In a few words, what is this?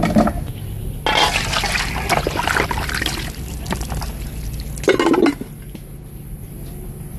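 water splashing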